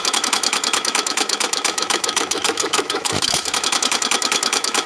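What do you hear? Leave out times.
Stuart Little Major antique hit-and-miss engine running: a fast, steady mechanical clatter as it coasts.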